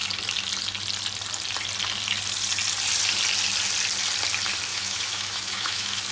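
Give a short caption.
Masala-coated pomfret fish sizzling and crackling steadily as it fries in hot oil in a pan.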